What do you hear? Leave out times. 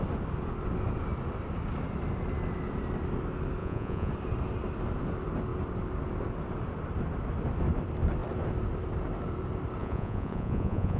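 Motorcycle under way in traffic, heard from the rider's action camera: a steady low rush of wind on the microphone mixed with engine and road noise, and a faint steady tone that comes and goes.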